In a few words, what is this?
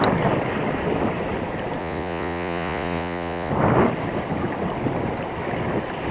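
wind and waves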